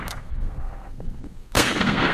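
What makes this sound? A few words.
revolver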